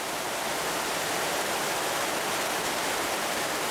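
Mountain stream rushing over boulders and small cascades: a steady, dense water noise that grows a little louder over the first couple of seconds.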